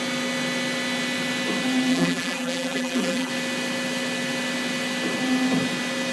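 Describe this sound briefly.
Hwacheon Hi-Tech 700 CNC lathe running with its spindle turning the chuck: a steady machine hum with several high whining tones over a hiss, swelling briefly a few times.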